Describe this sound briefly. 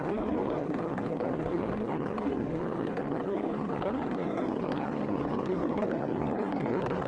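Hurricane-force wind blowing hard over the microphone: a loud, steady rushing roar of wind noise.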